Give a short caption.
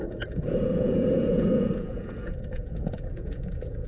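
Scuba diver breathing through a regulator underwater.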